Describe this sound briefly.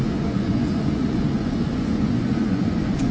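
Steady low rumble inside a Metrolink commuter train coach as it pulls out of the station and picks up speed, with a few faint clicks now and then.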